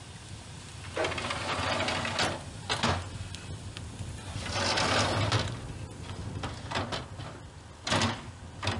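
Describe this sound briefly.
Metal-framed fireplace doors being slid open by hand: two scraping slides in their track, each ending in sharp metal clacks.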